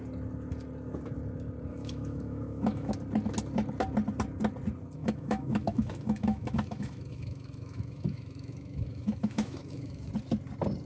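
Steady low hum of a boat engine running at idle, with irregular light clicks and knocks starting about two and a half seconds in.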